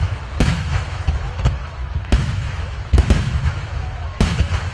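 Large aerial firework shells, 12-inch shakudama, bursting in quick succession: about seven sharp bangs, some in close pairs, over a steady low rumble.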